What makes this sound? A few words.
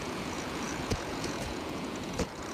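surf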